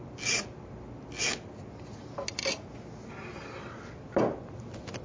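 Pencil scratching along the edge of a plastic speed square on a wooden board, marking a layout line: two quick strokes about a second apart. Then a few light clicks, and a single sharp knock about four seconds in, the loudest sound.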